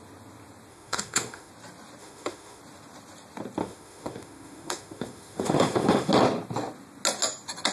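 Parts of an airsoft MP7 and its add-on rail adapter being handled and fitted by gloved hands: scattered sharp clicks and knocks of plastic and metal, a second or so of rubbing and scraping a little past halfway, and a quick run of clicks near the end.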